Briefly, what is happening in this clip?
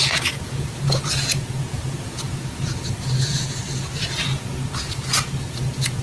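Pages of a large hardcover book being turned and smoothed by hand: faint paper rustles and swishes, several times, with a few light ticks. A low steady hum runs underneath.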